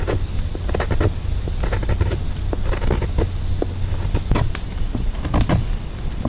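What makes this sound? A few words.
knife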